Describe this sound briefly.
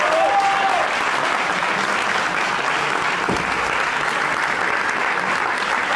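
Audience applauding.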